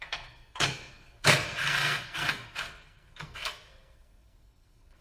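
A hand tool working a 10 mm bolt loose on the underside of a Renault Twizy's traction-battery charging unit: several short bursts of metal clicking and scraping, the loudest and longest about one and a half seconds in.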